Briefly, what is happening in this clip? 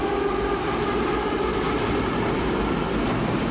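Subway train pulling out of the station.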